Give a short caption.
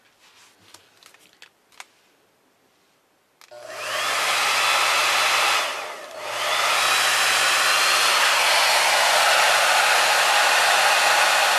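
A few light clicks of handling.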